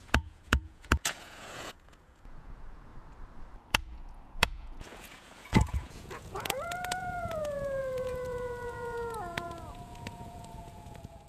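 A few sharp knocks and clatters, then a wolf howling: one long call that rises and then slowly falls, with a second, higher howl overlapping it and gliding down until it stops near the end.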